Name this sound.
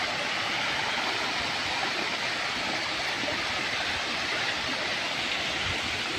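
stream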